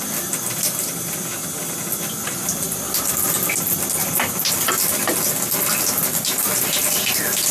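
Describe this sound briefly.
Water spraying from a handheld shower head into a bathtub.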